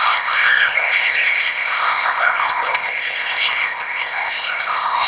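A large flock of waterbirds calling continuously: a dense chorus of many overlapping calls with no pause.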